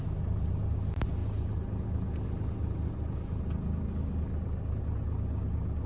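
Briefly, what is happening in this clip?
Scania box truck's diesel engine running steadily with a low rumble.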